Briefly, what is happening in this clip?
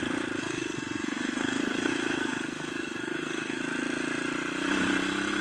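Dirt bike engine running while being ridden, revving up and down with the throttle.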